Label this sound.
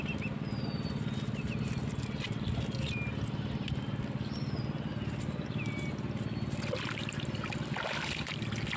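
water splashing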